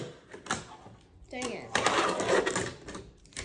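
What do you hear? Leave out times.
Fingerboard's wheels rolling and its deck clacking and scraping on a wooden fingerboard ramp, in stop-start runs of rattling clicks. A child's voice is heard briefly now and then.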